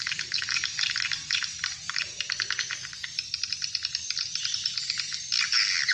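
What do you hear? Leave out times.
Swiftlet lure call played through rooftop tweeter speakers: a dense, unbroken stream of rapid high twittering chirps, with no low end.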